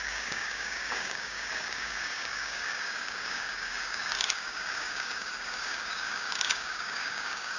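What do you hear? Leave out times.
Pyrotechnic fountain (gerb) spraying sparks with a steady hiss whose pitch sinks slightly as it burns.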